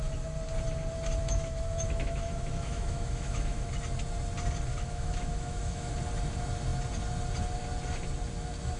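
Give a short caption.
Electric bus on the move, heard from inside the cabin.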